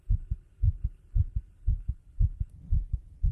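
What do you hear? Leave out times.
Heartbeat.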